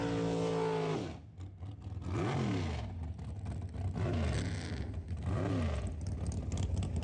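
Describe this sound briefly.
Drag race car engine revving: a short blip.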